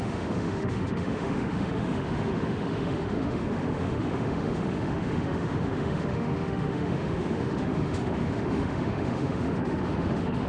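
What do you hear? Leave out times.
Steady cabin noise of an Airbus A350-XWB in flight: an even, low rush of airflow and engine noise heard inside the passenger cabin, with a faint low hum beneath it.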